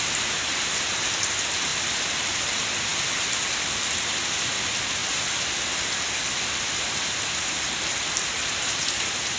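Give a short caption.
Steady rain falling: an even, unbroken hiss of many drops.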